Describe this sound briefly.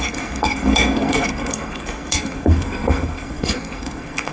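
Close-up mouth sounds of eating spicy instant noodles and a boiled egg: a run of wet, clicky chewing and slurping.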